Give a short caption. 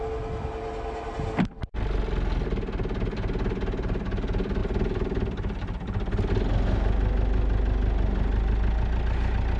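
Heavy machinery running steadily.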